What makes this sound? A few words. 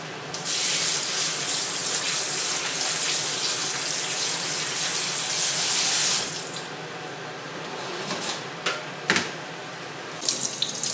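water tap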